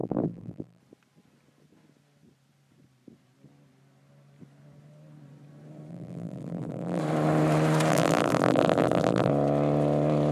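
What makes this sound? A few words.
rally car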